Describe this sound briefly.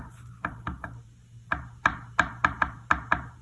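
Tip of a wood-burning pen tapping and dabbing on a spalted maple board as it burns small dots, over a steady low hum.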